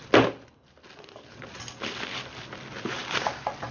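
Plastic courier mailer bags crinkling and rustling as a parcel is handled, after a single sharp thump a moment after the start.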